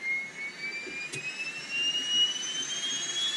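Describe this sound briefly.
Small turbo-style (radial blower) 3D-printer cooling fan in a modified housing spinning up as its supply voltage is turned up from 4 to 11 volts.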